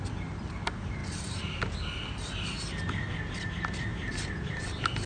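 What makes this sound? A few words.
vegetable peeler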